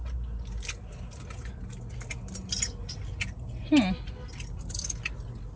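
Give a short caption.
Scattered small clicks and rattles of hands working at a stubborn sauce bottle's cap, over a low steady hum.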